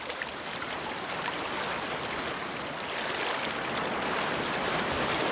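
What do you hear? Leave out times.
Ocean surf: a steady rush of waves that swells louder and ebbs back.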